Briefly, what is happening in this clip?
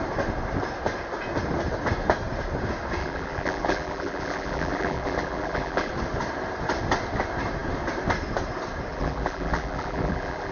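DR1A diesel multiple unit running along the line, heard through an open carriage window: a steady rumble and rush of air, with the wheels clicking over rail joints now and then.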